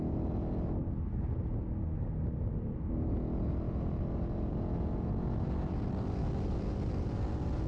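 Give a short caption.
2020 Ford Mustang GT's 5.0-litre V8 through its stock exhaust in sport mode, heard from beneath the car while driving.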